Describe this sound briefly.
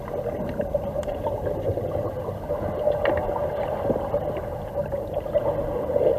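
Muffled underwater pool ambience picked up by a submerged camera: a steady low hum with scattered sharp clicks and knocks.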